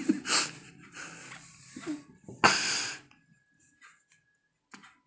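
Breathy hissing and short raspy noises from a green parakeet, with one louder, longer hiss about two and a half seconds in.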